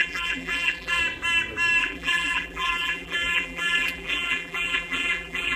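A bird, which the visitors take for a hornbill, calling over and over without a break, about three or four short calls a second.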